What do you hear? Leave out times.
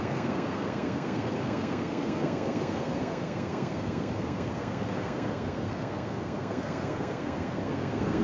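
Ocean surf washing onto a sandy beach, a steady rushing noise.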